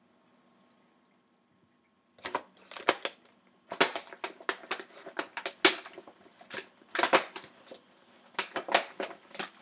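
Thin clear plastic clamshell container crackling and clicking as it is handled, in irregular sharp snaps that start about two and a half seconds in.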